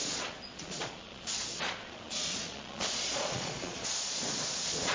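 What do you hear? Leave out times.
Sawmill lumber stacker working 12-foot boards: repeated loud hissing bursts of air from its machinery, with many knocks and clatter of boards and steel in between.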